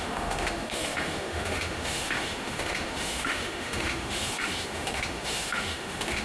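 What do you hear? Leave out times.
NF-80 plastic tube filling and sealing machine running: its indexing turntable and stations click and clack in a steady, even rhythm.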